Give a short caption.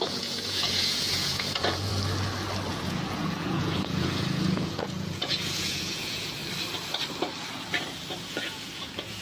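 Hot oil sizzling loudly in a wok as sliced onion and greens are stir-fried, with a metal ladle clicking and scraping against the wok.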